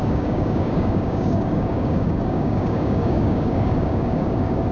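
Steady drone inside a lorry's cab while cruising on the motorway: engine and road noise, heaviest in the low range, with a faint steady whine.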